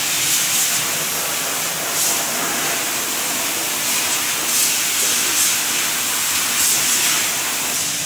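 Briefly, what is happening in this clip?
Steady hiss of workshop background noise.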